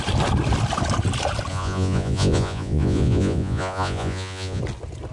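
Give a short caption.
Hands sloshing and splashing in shallow muddy water while groping in the mud for catfish, with irregular trickles and splashes.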